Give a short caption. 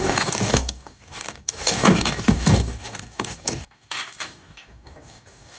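Rummaging through a wooden crate of stored belongings: irregular knocks, thumps and rustling as binders, papers and plastic boxes are lifted and shifted.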